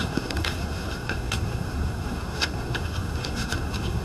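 Scattered light clicks and taps, about seven of them at uneven intervals, over a low steady background rumble.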